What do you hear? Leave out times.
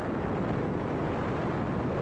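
Wind rushing over the microphone of a camera on a moving bicycle.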